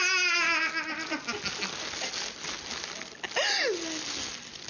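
A girl's voice raised to a squeaky pitch by inhaled helium, laughing: a long, wavering high squeal at the start, then a short squeal that drops sharply in pitch about three and a half seconds in, with hissing breath noise in between.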